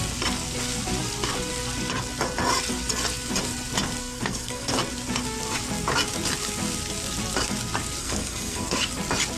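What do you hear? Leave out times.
Corned beef with egg sizzling as it fries in a pan, while a spatula stirs it in repeated scrapes and taps against the pan.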